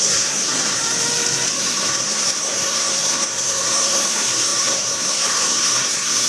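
Lobster boat's engine and deck machinery running loud and steady: a continuous hiss with a steady whine over it.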